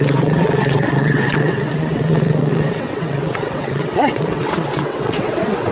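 Outdoor ambience: short high chirps repeating about twice a second over a steady low hum, with one brief loud call sliding down in pitch about four seconds in.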